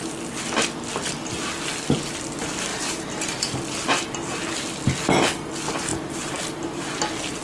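Hands squishing and kneading a wet ground-chicken meatloaf mixture in a stainless steel bowl, with a few sharp knocks against the bowl, the loudest about three-quarters of the way through. A steady low hum runs underneath.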